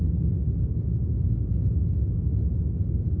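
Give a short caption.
Embraer 190's GE CF34-10E turbofan engines spooling up to takeoff thrust, heard inside the passenger cabin.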